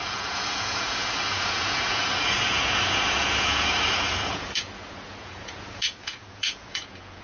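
Butane jet lighter's flame hissing steadily as it heats shrink tubing over a soldered joint, cutting off about four and a half seconds in; then a click and several more sharp clicks.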